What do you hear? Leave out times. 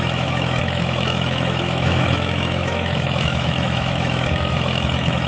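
Remote-control toy excavator running.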